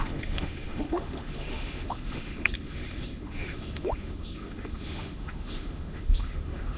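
Black-bellied whistling ducks (pichiches) calling: many short, high whistled chirps scattered throughout, over a low steady background, with a brief rush of noise near the end.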